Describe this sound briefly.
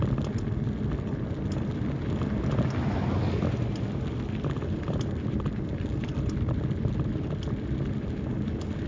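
Steady low rumble of wind buffeting a phone microphone, mixed with tyre noise from a mountain bike rolling over rough, patched asphalt, with scattered knocks and rattles from bumps in the road.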